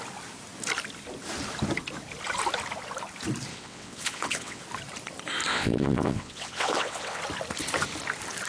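Kayak paddle strokes swishing and splashing in the water, about one a second, with a louder, deeper knock about five and a half seconds in.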